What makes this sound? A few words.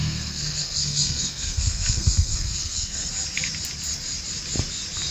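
insect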